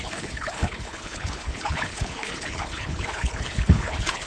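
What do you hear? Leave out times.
Sea water lapping and splashing in the shallows, small uneven splashes over a low rumble of wind on the microphone.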